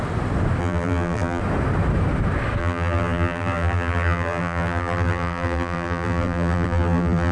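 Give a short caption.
Bombardier CRJ regional jet's rear-mounted turbofan engines on landing.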